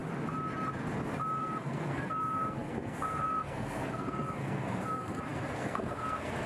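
A heavy machine's reversing alarm beeping at one steady pitch, about once a second, over the running of large diesel mining machinery; the beeps stop near the end.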